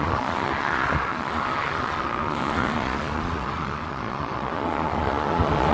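Road traffic noise: a steady rush of passing vehicles, swelling as a nearer one goes by about five and a half seconds in.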